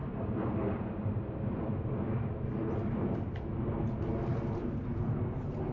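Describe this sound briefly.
Airplane flying overhead: a steady, loud low drone of engine noise with a faint hum of even engine tones.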